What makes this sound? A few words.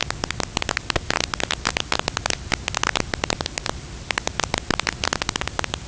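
tape static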